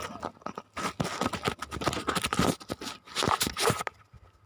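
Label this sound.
handling noise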